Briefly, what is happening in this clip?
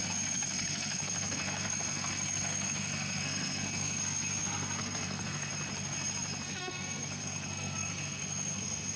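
Mil Mi-2 helicopter hovering low close by, its twin turboshaft engines giving a steady high whine over the low rotor noise.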